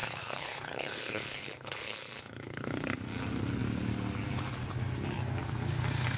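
Vintage dirt bike engines running on a motocross course, a steady engine note that grows louder about three seconds in.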